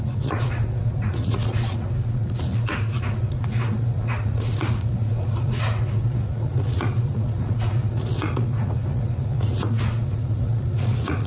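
Knife slicing an English cucumber on a bamboo cutting board, each cut ending in a sharp tap of the blade on the wood, slow and unevenly spaced at about one every one to two seconds. A steady low hum runs underneath.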